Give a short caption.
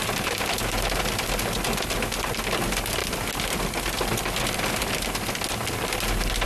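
Rain pattering on a car's windshield and roof, heard from inside the car, with many sharp drop taps over a steady wash and a low rumble underneath at times.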